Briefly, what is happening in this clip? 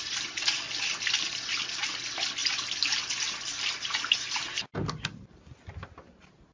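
Water running steadily, as from a tap into a sink, with small splashes.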